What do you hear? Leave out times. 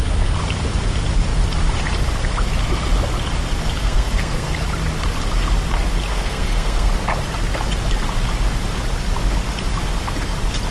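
Kayak paddle strokes in lake water: the blade dipping and drawing through, with small splashes and drips, over a steady low rumble.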